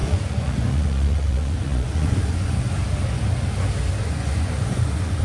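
Loud exhausts of classic Japanese cars with big-bore aftermarket mufflers, running at low revs as they roll past slowly. The sound is a low, uneven rumble that holds steady throughout.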